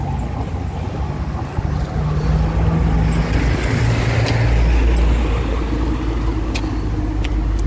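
A car passing on the street, its engine and tyre noise swelling to a peak about halfway through and then fading, over a low rumble of wind on the microphone.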